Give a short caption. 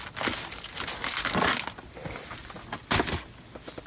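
Plastic wrap on a cardboard parcel crinkling and rustling in irregular bursts as it is handled.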